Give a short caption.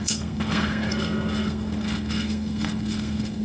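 Trading cards handled and flipped through by hand: soft sliding and rustling of card against card.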